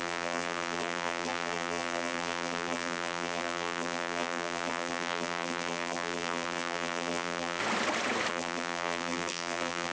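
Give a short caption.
Stream water running, a steady rushing and trickling.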